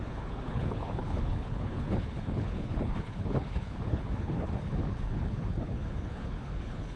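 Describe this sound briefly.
Steady city road traffic noise from passing cars and motor vehicles, heard from a moving bicycle.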